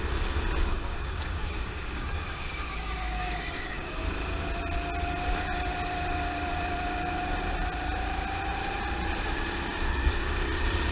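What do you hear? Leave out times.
Go-kart engine heard from the driver's seat.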